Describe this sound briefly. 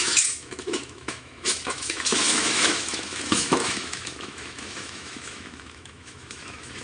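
Polystyrene foam packing being handled and broken apart.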